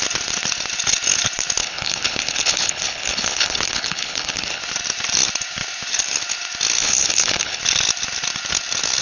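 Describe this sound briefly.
Hobby knife cutting and prying thin wood sheeting off a model airplane's wooden fuselage: a continuous run of small clicks, cracks and scrapes as the sheeting splits from the formers.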